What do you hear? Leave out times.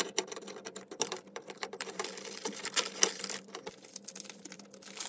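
Crinkling of a foil-lined biscuit packet and irregular light clicks as Lotus Biscoff biscuits are taken out and set down one by one on a plate.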